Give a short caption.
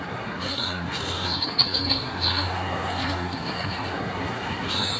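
Baby cockatiel chick making short, high chirping begging calls in irregular bursts as it is hand-fed from a syringe, with a few sharp clicks.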